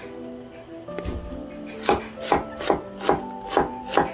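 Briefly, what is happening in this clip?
Chinese cleaver chopping on a wooden butcher-block cutting board.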